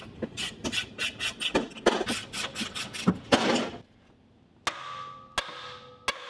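Socket ratchet clicking in quick strokes as a motor mounting bolt is worked loose, then, after a short pause, four hammer blows on the end of a seized brushed DC motor, evenly spaced, each leaving a metallic ring.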